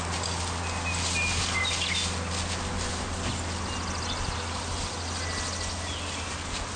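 Outdoor ambience: a steady low hum under scattered short, faint bird chirps and whistles.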